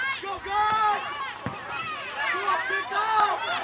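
Several people calling and shouting over one another, with no clear words, and one short dull knock a little before the middle.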